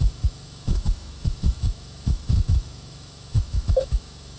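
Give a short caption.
Wind buffeting the outdoor nest-cam microphone in irregular low thumps.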